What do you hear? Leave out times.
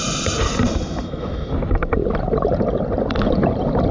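A scuba diver's breathing gear heard underwater.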